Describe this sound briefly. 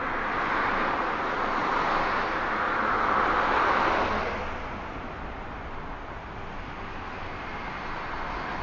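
Road traffic: vehicles passing one after another, each swelling and fading, over a steady background of traffic noise.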